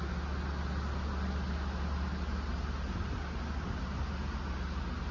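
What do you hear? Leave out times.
Steady, loud, low drone of the car ferry's engines and machinery, heard from its open deck.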